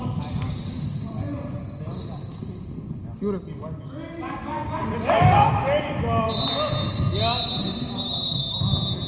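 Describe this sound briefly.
A basketball bouncing on a hardwood gym floor during play, repeated thuds, among the voices of players, all echoing in a large gym hall.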